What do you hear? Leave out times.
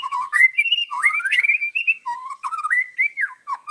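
White-rumped shama (murai batu) singing continuously: a fast run of repeated notes that drops into a lower trill.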